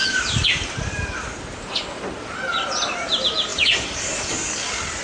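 Several small birds chirping in the trees: short, quick downward-sliding chirps repeated throughout, some in fast runs of three or four, over steady outdoor background noise with a low rumble.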